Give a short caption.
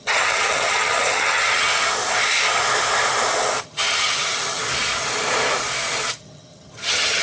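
Airbrush spraying paint: a steady hiss of air and paint, broken off briefly a few times as the trigger is let go.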